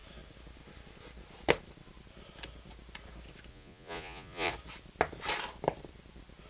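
A leather sneaker being put on and taken off a socked foot: one sharp knock about one and a half seconds in, then a cluster of knocks and short scuffing rustles near the end as the shoe comes off and is set down on the floor.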